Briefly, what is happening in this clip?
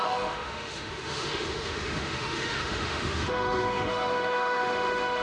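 Freight locomotive's multi-tone air horn sounding four blasts, long, long, short, long, the standard grade-crossing warning, the last blast held longest. Under and between the blasts runs the noise of the train's wheels on the rails as the cars pass.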